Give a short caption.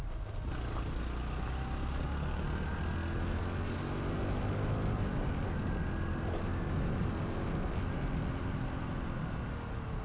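Honda CT125 Hunter Cub's single-cylinder four-stroke engine running under way.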